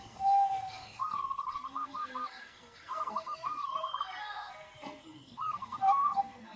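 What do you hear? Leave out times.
Zebra dove (perkutut) cooing.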